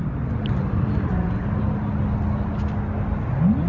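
A car engine idling with a steady low rumble and a level hum, amid faint voices of people standing around.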